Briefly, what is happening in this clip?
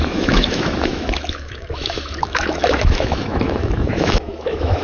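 Water sloshing and trickling close by, with a few sharp knocks.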